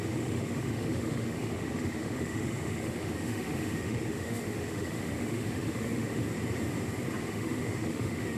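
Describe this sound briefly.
Hotpoint Ultima S-line tumble dryer running steadily on its turbo dry cycle: the motor, fan and turning drum make a constant drone with a faint high whine over it as the clothes tumble.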